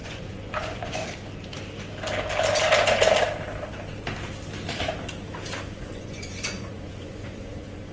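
Shaken cocktail double-strained from a stainless steel shaker tin through a fine-mesh strainer into a glass over a large ice cube: liquid pouring and ice clinking against the metal tin and strainer. The pour is loudest around the middle.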